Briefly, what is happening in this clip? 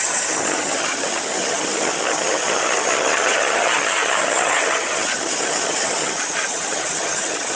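Dry ice blasting gun firing a continuous jet of compressed air and dry ice at an alloy wheel, a loud steady hiss.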